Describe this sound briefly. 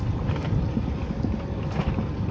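Small fishing boat underway: a steady rush of wind on the microphone and water along the hull, over a faint engine hum. A few sharp knocks.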